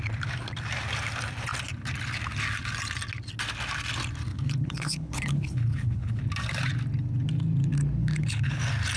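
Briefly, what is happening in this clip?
Wet seashells clinking, rattling and scraping against one another as a hand stirs through a heap of clam and cockle shells in shallow water, a dense run of sharp irregular clicks.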